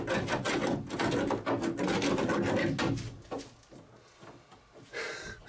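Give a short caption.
Old silicone caulk being scraped off the edge of a shower wall panel.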